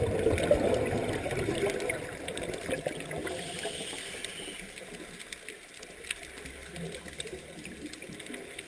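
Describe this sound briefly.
Scuba regulator breathing heard underwater.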